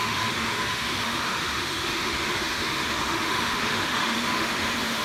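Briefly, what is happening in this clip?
Steady running noise of a jacketed cooking kettle's motor-driven stirrer turning inside the stainless steel pot.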